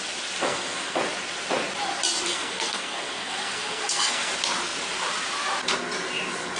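Pumpkin cubes sizzling steadily in oil in a steel kadai, as a heap of Malabar spinach leaves goes in, with a metal spatula scraping and knocking against the pan every second or so.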